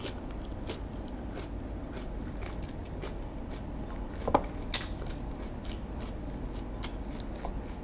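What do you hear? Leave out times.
A person eating close to the microphone: chewing.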